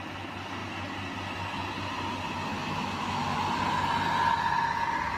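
Engine of a self-propelled railway track-renewal machine running as the machine rolls past close by on the rails. It grows louder to a peak about four and a half seconds in, with a high whine at its loudest, then eases off.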